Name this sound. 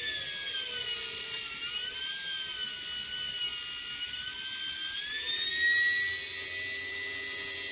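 vacuum motor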